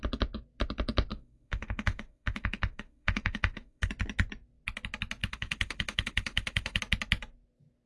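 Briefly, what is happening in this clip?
Boyi 66 Pro HE mechanical keyboard with linear Hall-effect switches being typed on quickly with both hands.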